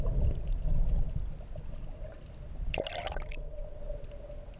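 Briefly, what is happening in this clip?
Underwater sound picked up by a camera inside its waterproof housing while snorkeling over a reef: a steady droning hum, muffled low rushes of water swelling now and then, and scattered sharp clicks.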